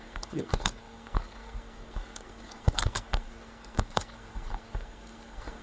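A dozen irregular clicks of a computer mouse, some in quick pairs, over a faint steady hum.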